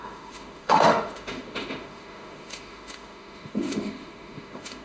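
Kitchen scissors snipping bunches of damp fresh fenugreek (methi) leaves over a plate: a few scattered snips, the sharpest and loudest about half a second in.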